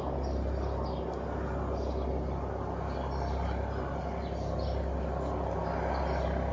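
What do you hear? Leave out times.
Steady low outdoor rumble that swells and fades slightly, with a few faint clicks and no distinct events.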